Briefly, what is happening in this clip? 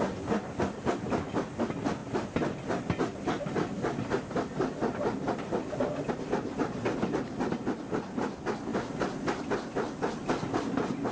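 LMS Black Five steam locomotive 45212 hauling its train away.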